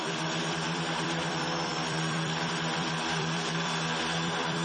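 Quadcopter's electric motors and propellers buzzing steadily in flight, heard close up from a camera mounted on the frame, with a rushing of air behind the buzz. The pitch wavers slightly with the throttle.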